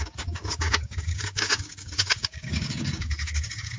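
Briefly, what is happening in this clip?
Irregular scratching and light clicking from hands handling an open computer power supply, its circuit board and sheet-metal case, with a low rumble of handling noise underneath.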